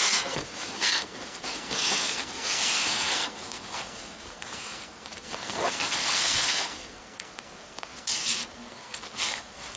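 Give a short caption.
Cardboard shipping box being torn open by hand, with crumpled paper packing rustled inside it. The sound comes as a string of short tearing and crinkling bursts with brief pauses between them.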